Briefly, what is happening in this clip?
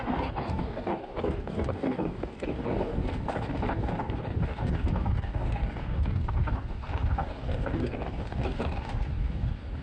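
Vitus Sommet CRX mountain bike descending a dirt trail: tyres running over dirt and roots with a constant clatter of knocks and rattles from the bike, over a heavy low rumble of wind buffeting the microphone.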